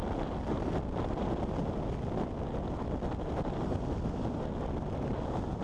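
Steady wind rush buffeting a helmet-mounted action camera's microphone while riding a motorcycle at highway speed.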